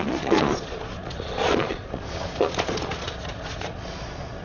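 A cardboard box being opened by hand: rustling and crinkling of cardboard and packing, with a few sharp cracks.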